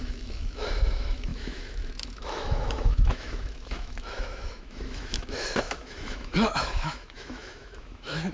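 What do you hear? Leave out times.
Niner Jet 9 RDO full-suspension mountain bike ridden fast over dirt singletrack: tyres rolling on dirt and roots, with irregular clatter and knocks from the chain and frame.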